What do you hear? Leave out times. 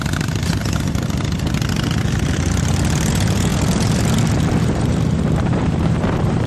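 Harley-Davidson V-twin motorcycle engines running steadily while riding at parade pace, with wind on the microphone.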